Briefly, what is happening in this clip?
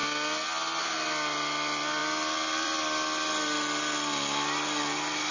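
Electric power saw starting up and running free with a steady whine.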